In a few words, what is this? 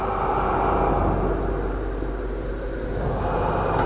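knock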